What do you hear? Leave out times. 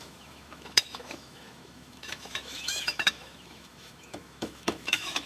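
Flat steel pry bar clinking and scraping against a 1985 Kawasaki KLF185 ATV engine's magneto side cover as the stubborn cover is worked loose.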